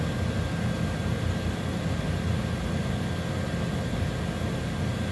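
Steady low rumble of background machinery, unchanging throughout, with no distinct clicks or events.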